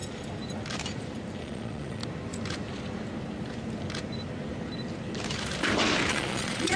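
Weighted chain of a kusarigama being whirled, with faint light clinks. About five and a half seconds in comes a single sharp, loud crack, and near the end a loud kiai shout with a slightly falling pitch.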